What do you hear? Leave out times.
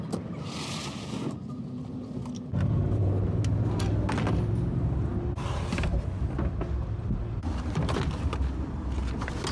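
Wooden produce crates and plastic growing trays knocked and set down in a pickup truck bed.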